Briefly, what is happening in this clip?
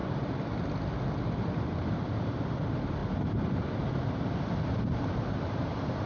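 Strong wind buffeting the microphone in uneven gusts over the steady wash of surf.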